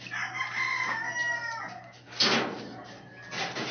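A rooster crowing once, one drawn-out call of about a second and a half, followed by a brief louder noise.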